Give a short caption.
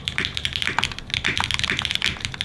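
Fast, continuous typing on a Unikorn R2.2 mechanical keyboard: an aluminium plate in an X-Ring mount, lubed and filmed Cherry MX Black linear switches with 60 g springs, and GMK KA 1953 keycaps.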